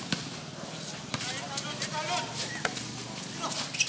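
Basketball dribbled on an outdoor concrete court: a few separate sharp bounces, with faint shouting voices in the background.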